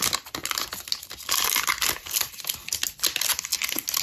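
Foil wrapper of a Panini Certified basketball card pack crinkling and tearing in the hands, in irregular crackly bursts, loudest right at the start.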